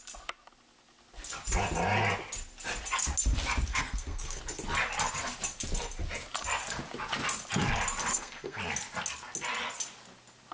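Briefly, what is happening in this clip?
Airedale terrier playing with a ball, making short growling and whining noises among knocks and thumps of the ball and its paws on the floor.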